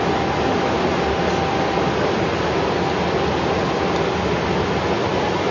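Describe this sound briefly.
Steady rushing noise of airflow and engines inside a Boeing 777-300ER flight deck in flight.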